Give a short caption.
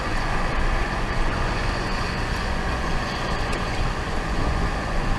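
Steady low rumble and wash of a sportfishing boat at sea: its engine running under the noise of water along the hull.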